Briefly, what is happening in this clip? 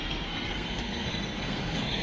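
Street traffic running steadily, motorbikes and cars passing close by.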